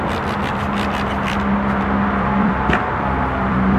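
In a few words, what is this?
spray bottle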